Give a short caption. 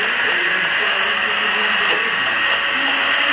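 PureClean robot vacuum running, a steady whir from its fan and brushes.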